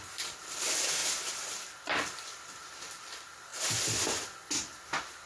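Thin plastic bag rustling and crinkling in a few short bursts as lettuce is handled and pulled out of it, with a sharp tap about one and a half seconds in and a couple of lighter clicks near the end.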